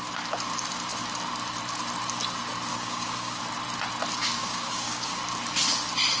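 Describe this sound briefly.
12-volt water electrolysis cell running on a PWM drive: gas bubbling through the water over a steady electrical hum made of several fixed tones. A handful of sharp clicks are scattered through it.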